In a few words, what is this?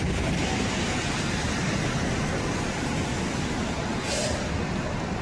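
street traffic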